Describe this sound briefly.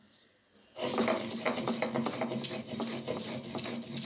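Stone roller grinding garlic, onion and green chillies into a wet paste on a flat stone grinding slab (shil-nora): a rapid rasping scrape of stone on stone.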